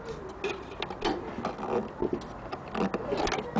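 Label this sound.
gramophone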